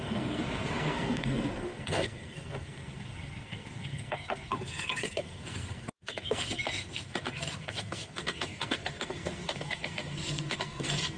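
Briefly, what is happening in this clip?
Small steel trowel scraping and tapping on the cement surface of a tile mold while the tile is smoothed.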